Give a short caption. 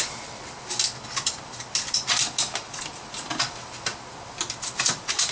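Irregular small clicks and taps of fingers handling parts inside an opened laptop, fitting the Wi-Fi card and its connectors onto the motherboard.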